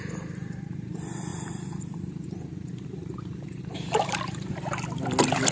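A steady low rumble, with splashing water from about three and a half seconds in as someone in the water beside the boat works the fishing net.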